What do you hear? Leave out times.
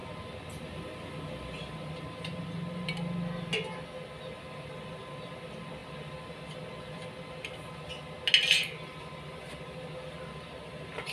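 Occasional sharp metal knocks and clinks from handling parts on a welded steel bike frame.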